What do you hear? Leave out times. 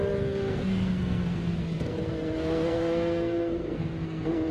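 2022 MV Agusta Dragster 800 RR's 798 cc inline three-cylinder engine, heard from the rider's seat through its Fresco Trio Corse exhaust fitted with a dB-killer, pulling the bike along at road speed.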